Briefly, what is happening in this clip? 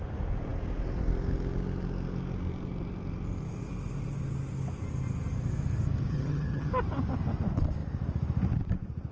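Motorcycle riding noise: wind rushing over the microphone with the engine and tyres underneath.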